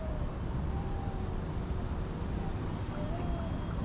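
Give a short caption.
Steady road traffic at a busy city intersection.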